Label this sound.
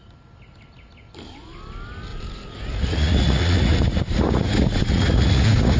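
quadcopter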